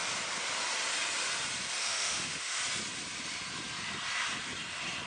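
Steady, loud rushing noise of a train running at speed, with some uneven low rumbling in the second half.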